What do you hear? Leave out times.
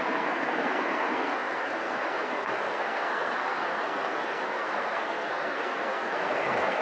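Shallow mountain creek flowing over gravel and cobbles.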